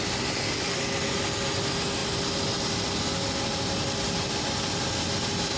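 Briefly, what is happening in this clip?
Steady machine noise in a stone workshop.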